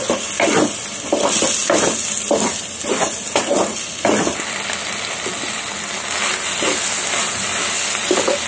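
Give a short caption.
Wooden spatula stirring and scraping egg bhurji in a frying pan: many irregular scrapes and knocks against the pan over a steady sizzle of frying, with a few sharper knocks standing out.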